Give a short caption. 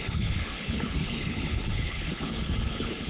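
Mountain bike riding fast down a dirt singletrack: tyre and trail rumble with wind on the microphone, and a steady high whir running through most of the ride.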